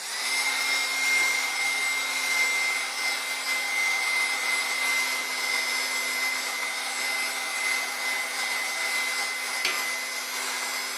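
A Black & Decker two-setting heat gun is switched on and runs steadily, its fan blowing with a steady whine, as it heats a laptop motherboard for a GPU solder reflow. There is a single click about nine and a half seconds in, and the sound stops abruptly near the end.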